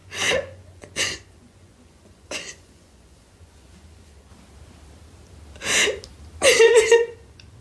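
A woman's breathy gasps: five short breaths, the last longer and louder, with a little voice in it.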